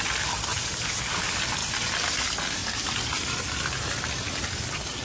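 A steady hiss of rushing water, easing off slightly toward the end, with faint ticks over it.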